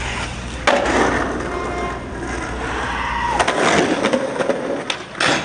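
Skateboard street skating: a sharp clack of the board about half a second in, wheels rolling on pavement, then a quick run of clacks and slaps of the board near the end.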